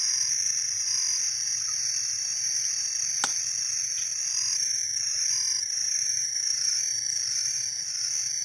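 A steady high-pitched chorus of insects, with short, lower frog calls repeating at an even pace beneath it. A single sharp click about three and a half seconds in.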